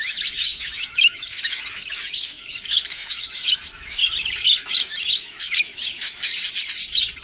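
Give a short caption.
Budgerigar nestlings begging while being fed, a dense run of rapid, high chirps.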